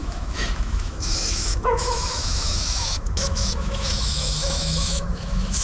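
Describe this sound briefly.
Aerosol spray-paint can hissing against a wall in bursts of varying length, with short breaks as the painter pauses between strokes.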